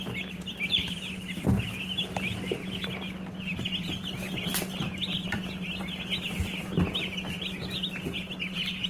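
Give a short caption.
A brooder crowded with baby chicks and turkey poults peeping all at once, a dense, continuous high-pitched chorus.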